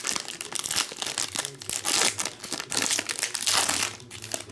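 Foil wrapper of a Topps Tier One baseball card pack being torn open and crumpled by hand: a run of crinkling, crackling rustles, louder about two seconds in and again around three and a half seconds, dying away near the end.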